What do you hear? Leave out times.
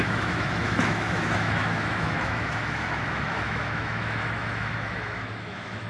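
Heavy diesel engines running steadily under load as a big articulated farm tractor drags a semi-trailer truck out of deep mud.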